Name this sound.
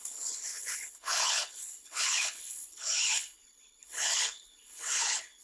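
file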